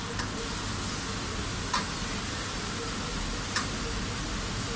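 3.5-inch floppy disk drive reading a disk: its motor runs with a steady whir and a faint pulsing tone, while the read/write head clicks three times.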